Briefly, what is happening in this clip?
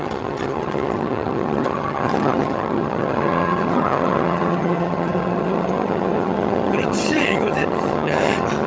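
Toyota GT86's flat-four engine heard from inside the cabin, revving hard under full load on track.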